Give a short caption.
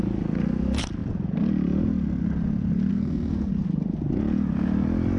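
Kawasaki 250cc dirt bike engine, heard close up from the rider's helmet camera, revving up and down again and again as the rider accelerates, shifts and backs off over rough trail.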